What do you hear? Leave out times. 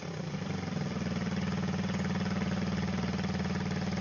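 Briggs & Stratton LO206 single-cylinder four-stroke kart engine on a dyno.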